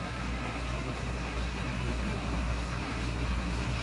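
John Deere tractor's diesel engine running steadily, a deep, even drone.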